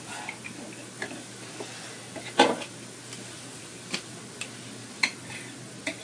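Scattered small clicks and taps from plastic fashion dolls being handled and posed, coming at uneven intervals, with the loudest click about two and a half seconds in.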